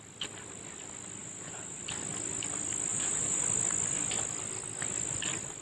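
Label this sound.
insects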